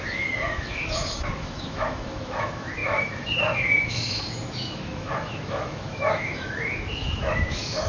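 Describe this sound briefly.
Birds chirping in many short, rising and falling calls, with a dog barking repeatedly, over a steady low background noise.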